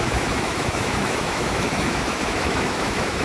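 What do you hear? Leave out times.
Steady rush of a fast, shallow river running over rocks in rapids.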